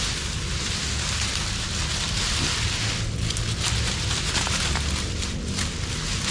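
Long leaves of a tall lemongrass-type grass clump rustling as they are grabbed and torn off by hand. A few sharper crackles and snaps come from about three seconds in.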